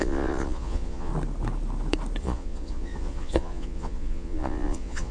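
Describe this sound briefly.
Close-miked ASMR mouth sounds: scattered soft, wet clicks and smacks.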